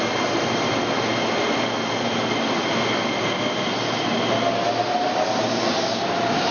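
Keihan 10000-series electric train pulling out of the platform and gathering speed: a steady rush of running noise, with a motor whine that rises in pitch from about five seconds in.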